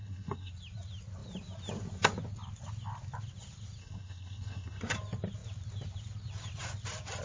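Chickens clucking faintly in the background, with a single sharp knock about two seconds in. Near the end a hand saw starts cutting through a cassava stem in quick, even strokes.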